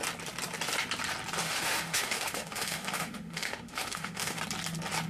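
Plastic Oreo cookie packaging crinkling and crackling as it is worked open and handled, a rapid, uneven run of small sharp clicks and rustles.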